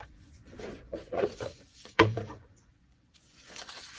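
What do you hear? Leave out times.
Paper being handled and torn by hand.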